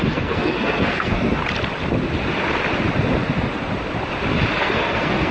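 Wind buffeting the microphone over small sea waves washing around the wading angler's legs and along the beach.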